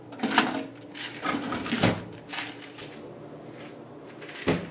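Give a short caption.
Kitchen handling sounds.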